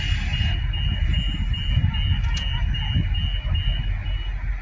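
3100 class diesel railcar rumbling in as it approaches, with a short hiss at the start. Over it a rapid, even, high-pitched beeping, about three beeps a second, stops near the end.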